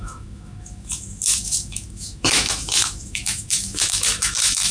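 Small paper seasoning sachet being torn and shaken over the pizza: a run of quick crinkling, tearing rustles that starts about halfway through and grows denser toward the end.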